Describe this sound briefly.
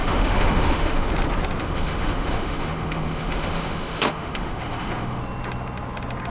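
An RV driving slowly on a paved road, heard from inside the cab.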